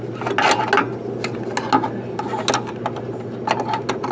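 Irregular sharp clicks and ticks of small metal parts and a tool being worked by hand inside an opened reel-to-reel tape deck chassis, as the bellows sub-assembly is worked loose, over a low steady hum.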